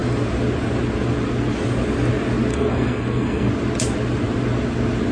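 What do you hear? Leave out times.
Spatula scraping egg-yolk batter out of a ceramic bowl, faint under a steady low hum of room noise.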